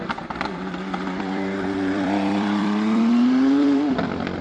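Norma M20 SF hillclimb prototype's twin-turbo V6 (a Nissan VR38DETT) under full acceleration: one engine note climbing steadily in pitch for about three seconds, then cutting off sharply about four seconds in. Sharp bangs and crackles from the anti-lag system come at the start and again near the end.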